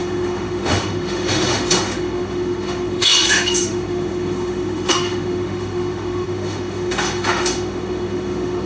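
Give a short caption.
Air fryer touch panel beeps.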